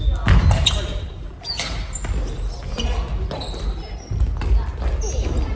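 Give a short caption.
Badminton rally on a wooden gym court: rackets striking the shuttlecock in a few sharp cracks, feet thudding on the floor and shoes giving short high squeaks, in a reverberant hall with voices around.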